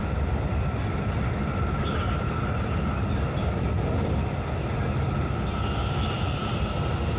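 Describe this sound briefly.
Keikyu New 1000 series electric train running at speed, heard from the cab: a steady rumble of wheels on rail with occasional clacks.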